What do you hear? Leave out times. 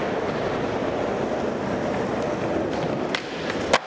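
Skateboard wheels rolling on the skatepark surface.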